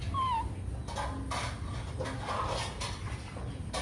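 Baby monkey eating from a metal spoon: one short squeaky chirp about half a second in, then scattered clicks and smacks of the spoon at its mouth, over a steady low hum.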